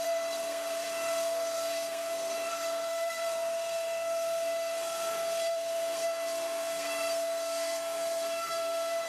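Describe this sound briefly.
CNC milling machine's end mill cutting a metal part: a steady high-pitched whine with a scraping hiss under it.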